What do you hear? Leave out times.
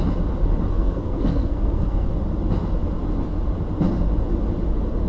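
Interior running sound of a KiHa 40 1700-series diesel railcar under way: the steady rumble of the diesel and the wheels on the rails, with a steady run of clicks as the wheels pass over rail joints.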